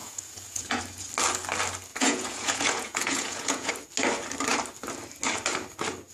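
Wooden spatula stirring bori dumplings through a thin gravy in a non-stick pan: a loud knock at the start, then a string of uneven scrapes and knocks against the pan, over a faint steady sizzle of the simmering gravy.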